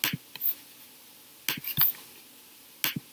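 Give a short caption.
Computer mouse clicking.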